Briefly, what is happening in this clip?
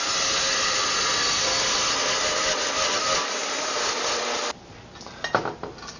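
MIG welder laying a quick string of short tack welds, each a brief burst.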